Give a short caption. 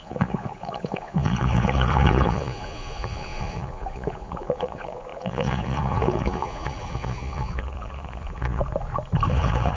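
Scuba regulator breathing heard underwater.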